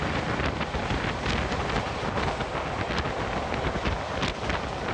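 Wind buffeting the microphone held out of the open door of a moving passenger train, over the steady rumble of the coach running on the rails, with scattered sharp ticks.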